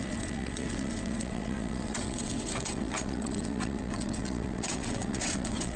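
Steady low hum of a supermarket's chilled display cases and ventilation, with a handful of short, sharp clicks and knocks in the middle of the stretch.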